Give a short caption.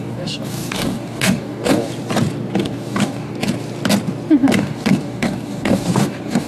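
Electric hand mixer running in a plastic bowl of stiffening ice cream.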